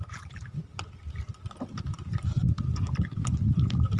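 A handline being hauled into a small wooden outrigger boat by hand: irregular light clicks and knocks over a low rumble that grows louder about halfway through.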